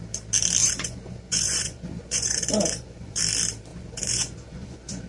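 A cold steam iron's plastic controls being worked by hand while trying to turn it on: six short rasping, ratcheting strokes about a second apart.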